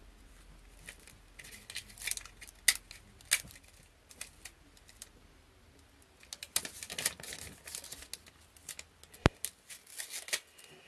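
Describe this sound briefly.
Paper and sticky tape being handled as a paper cover is taped onto a tablet: scattered faint clicks and short rustling, tearing sounds.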